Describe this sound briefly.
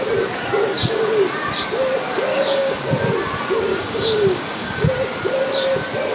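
Pigeons cooing in repeated runs of low calls.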